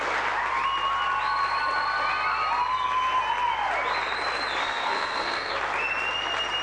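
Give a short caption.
An audience in a hall clapping and cheering, starting at once and holding steady, with several high, drawn-out whistles over the applause.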